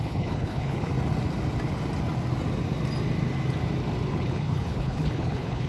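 Steady machine hum of a running motor, with a constant low drone and a thin steady whine above it, against general street-stall bustle.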